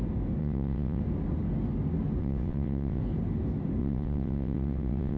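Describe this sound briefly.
Steady low rumble of a moving vehicle, unchanging throughout.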